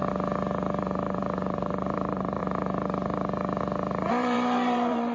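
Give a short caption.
Two drag-racing motorcycles held at high revs on the starting line.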